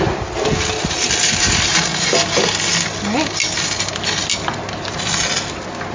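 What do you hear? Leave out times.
Olive oil dripping through the grill grate onto hot charcoal, sizzling with scattered crackles.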